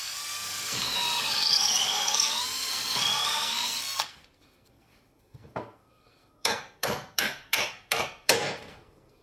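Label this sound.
drill and hammer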